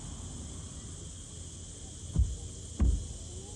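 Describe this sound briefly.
Car driving on a hill road.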